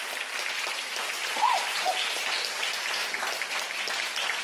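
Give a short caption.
Audience clapping steadily as a dance performance ends.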